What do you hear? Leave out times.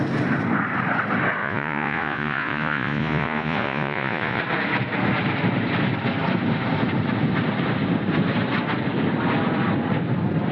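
Formation aerobatic jets flying overhead: a continuous loud jet roar with a slowly sweeping, phasing tone as the aircraft pass.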